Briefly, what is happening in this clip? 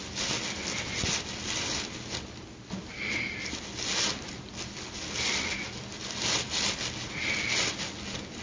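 White tissue paper rustling, crinkling and tearing in irregular bursts as a Tibetan Spaniel tugs it out of a gift box with its mouth.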